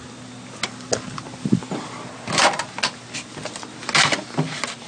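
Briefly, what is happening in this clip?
A ring of keys jangling and clicking as it is handled and worked into an RV door's deadbolt and lock.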